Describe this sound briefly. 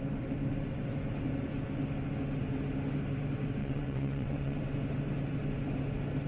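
New Holland tractor's diesel engine running steadily while pushing snow with a front-mounted Hauer plow blade.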